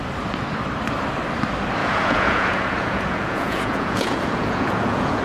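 A tennis ball struck by a racket: one sharp, loud pop about four seconds in, over steady outdoor background noise, with a few fainter ticks in the first two seconds.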